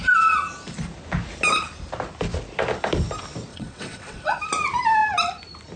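Dog whining in short cries that fall in pitch: one at the start, then a run of several about four and a half seconds in, amid the soft clicks and rustles of a dog mouthing a plush toy.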